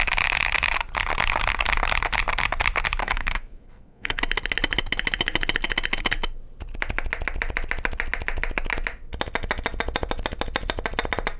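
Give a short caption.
Typing on a wireless 65% mechanical keyboard: Epomaker GK68XS aluminium case with Akko CS Blue tactile switches, in stock form, and Akko ASA keycaps, with foam laid in the bottom of the case. The keystrokes clack steadily.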